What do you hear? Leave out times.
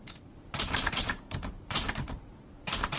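Adler Tippa portable manual typewriter being typed on: rapid clacking of keys and typebars striking, in runs broken by a few short pauses.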